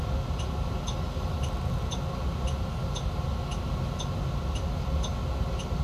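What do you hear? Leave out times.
Interior of an MCI D4505 motor coach, its diesel engine running in a steady low rumble.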